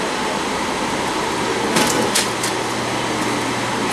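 Steady background hiss with a faint low hum, broken about halfway through by three short crisp clicks or crinkles as the gift box is handled.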